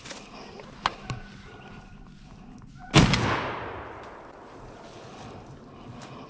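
A single shotgun blast about three seconds in, loud and sudden, its echo rolling away over about a second.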